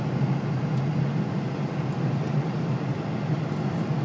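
Steady low drone inside a car's cabin while driving on a snow-covered road: engine and tyre noise.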